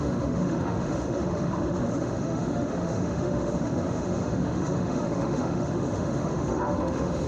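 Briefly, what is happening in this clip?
Onboard running noise of a SuperVia series-500 electric commuter train under way, a steady dense rumble.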